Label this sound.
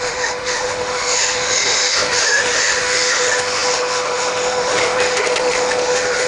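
RC car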